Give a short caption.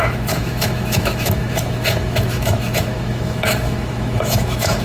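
Kitchen knife chopping boiled bamboo shoot on a wooden cutting board.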